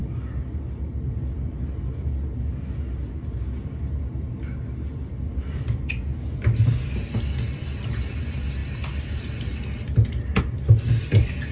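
Bathroom sink tap running, starting about six and a half seconds in, with clicks and knocks as wet soapy hands are rinsed and handled; a low steady hum runs underneath throughout.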